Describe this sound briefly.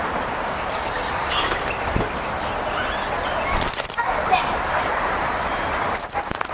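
Small songbirds chirping now and then over a steady outdoor hiss.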